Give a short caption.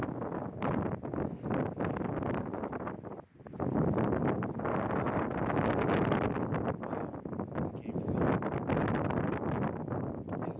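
Wind buffeting a phone's microphone in strong gusts, a loud rumbling rush that rises and falls.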